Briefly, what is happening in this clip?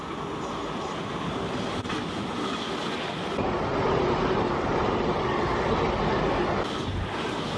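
GWR Intercity Express Train passing through the station at speed.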